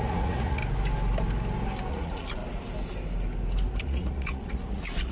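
Truck cab noise on the move: the engine's steady low drone, with scattered light clicks and rattles over it.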